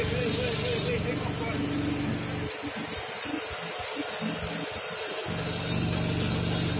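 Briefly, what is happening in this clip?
Steady engine-like hum of the machinery driving a fibre-optic cable blowing rig.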